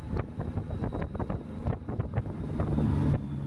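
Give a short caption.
Motorcycle engine running steadily while riding, with wind buffeting the microphone in irregular gusts.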